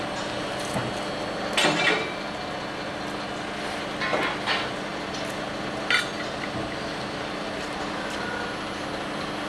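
Metal clanks and knocks from steel fairground-ride parts being handled during assembly. There is a cluster about two seconds in, another pair a little after four seconds and a sharp single clank about six seconds in, all over a steady mechanical hum.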